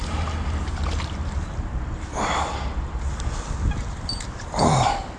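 Two short, breathy gasps from a person, about two and a half and five seconds in, over a low wind rumble on the microphone.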